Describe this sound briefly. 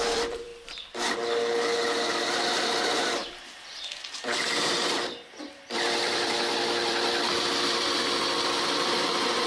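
Makita cordless drill running under load as it bores through the boat's plywood transom for a drain plug hole.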